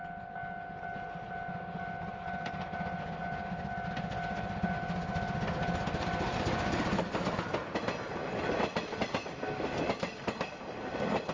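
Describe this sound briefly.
Steam-hauled train with a C12 tank locomotive passing close by.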